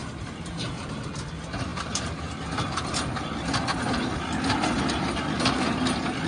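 International 37 small square baler working behind a running Farmall 400 tractor: the tractor engine's steady drone with the baler's mechanism clattering in a run of sharp knocks, a couple each second.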